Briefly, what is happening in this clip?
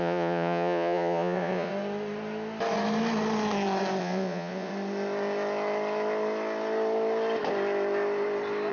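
Renault Clio Williams' 2.0-litre four-cylinder engine at racing revs under hard acceleration, its note rising and falling with throttle and gear changes.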